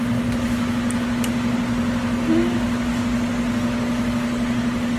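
Steady low machine hum over an even background hiss.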